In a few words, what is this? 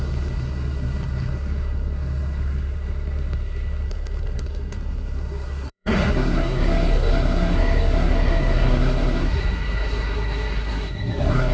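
diesel engine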